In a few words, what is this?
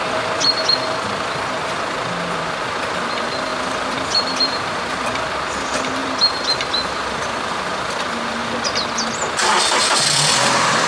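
car engine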